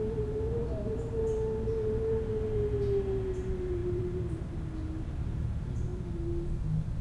Wind whistling through the edge of the window.